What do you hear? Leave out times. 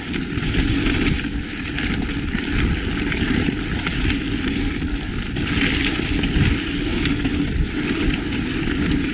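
Mountain bike riding a dirt trail: a continuous rumble and crackle of tyres on dirt, with the bike rattling over bumps. The noise rises and falls as the ground changes.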